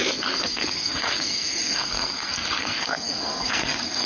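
Steady high-pitched night chorus of insects and frogs after a heavy rainstorm, with scattered clicks of footsteps on wet river stones.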